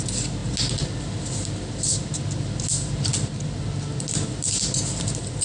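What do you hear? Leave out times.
Scattered small clicks and taps of laptop parts being handled and fitted into the plastic bottom case: the motherboard with its heat-pipe heatsink and the battery being set in place, over a steady low hum.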